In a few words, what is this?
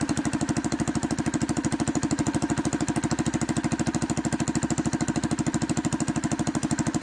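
minibike engine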